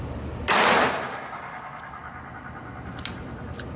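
A single shot from a Beretta 950B Minx .22 Short pocket pistol about a second in, a sharp crack with a short echoing tail off the indoor range walls. Lighter sharp clicks follow near the end.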